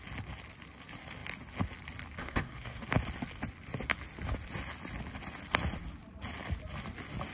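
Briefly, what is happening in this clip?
Plastic packaging crinkling and rustling as it is handled and unwrapped.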